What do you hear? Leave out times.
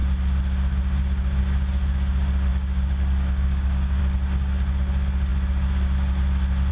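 Hovercraft engine and lift/thrust fan running at a steady cruise: a loud, even low drone that holds the same pitch throughout.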